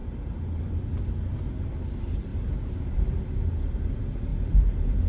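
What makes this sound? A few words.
car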